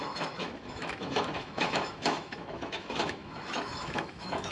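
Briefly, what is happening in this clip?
Metal clicking and rattling of climbing safety hardware, a continuous-belay trolley and carabiners on the steel safety cable, as a climber comes up an aluminium ladder.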